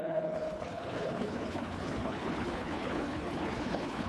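A man's voice draws out one long, steady note for about a second and a half, then fades out. A loud, steady rushing noise runs underneath and carries on alone after the note ends.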